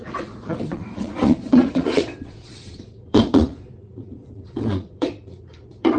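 Lid and handle of a George Foreman indoor-outdoor electric grill being handled and fitted: a run of knocks and clatters, with two sharp knocks about three seconds in and a few single knocks near the end.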